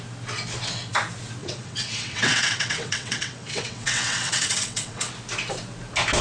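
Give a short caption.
A door being opened, with handle clicks, rustling and footsteps.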